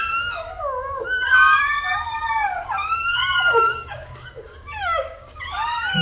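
Newborn Rottweiler puppies whining and squealing, many high-pitched cries sliding up and down and overlapping, while they are being put to the mother's teats to latch on and nurse.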